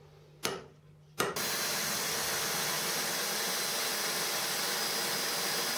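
Cordless drill boring a hole into the mini lathe's bed: two short blips of the trigger, then a steady run for about five seconds, with a brief dip near the end before it stops.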